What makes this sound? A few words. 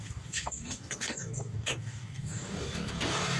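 brake shoes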